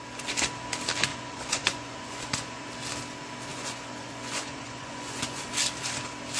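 Thin Bible pages being leafed through by hand to find a passage: irregular paper rustles and flicks, several a second.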